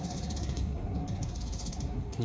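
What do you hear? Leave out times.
Insects chirring steadily in the background, a high, fast-pulsing trill.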